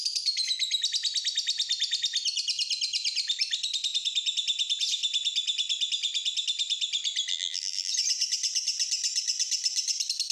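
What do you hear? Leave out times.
Lovebird giving a long 'ngekek'.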